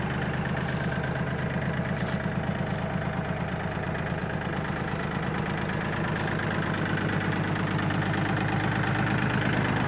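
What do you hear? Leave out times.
Kioti CK3510SE subcompact tractor's three-cylinder diesel engine running steadily at a low, even speed.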